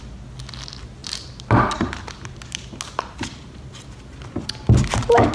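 Plastic candy wrappers crinkling and rustling as packets are handled, with scattered light taps and one sharp knock about one and a half seconds in.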